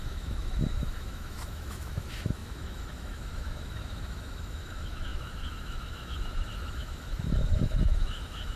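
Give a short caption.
A chorus of night insects trilling steadily.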